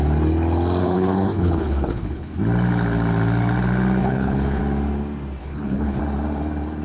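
VW Beetle with a swapped-in Subaru boxer engine pulling away under acceleration, the engine note rising, dropping at a gear change about two seconds in, rising again and shifting once more near the end as the car draws off.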